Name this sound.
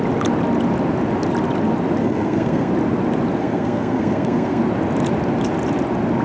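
river water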